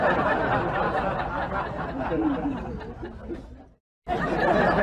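A group of people laughing and chattering together. It eases a little, cuts out for a moment about four seconds in, then comes straight back.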